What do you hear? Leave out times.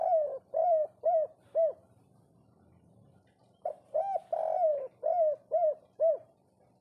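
Spotted dove cooing.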